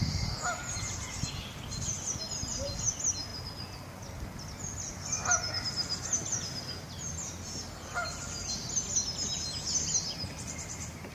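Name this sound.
goose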